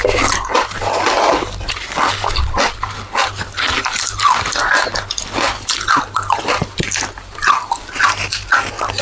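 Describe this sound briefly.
Frozen matcha ice being bitten and crunched in the mouth: a dense, irregular run of sharp crunches and crackles, with two eaters' crunching layered together.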